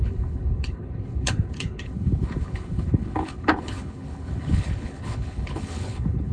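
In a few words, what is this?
camp stove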